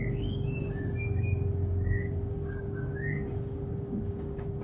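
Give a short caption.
A small bird chirping.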